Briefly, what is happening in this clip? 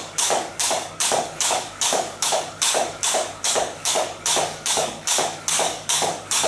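Jump rope skipping at a steady pace.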